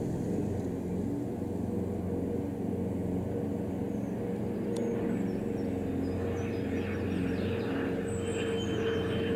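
A steady low mechanical hum with several held tones, unchanging throughout, with faint short high chirps in the second half.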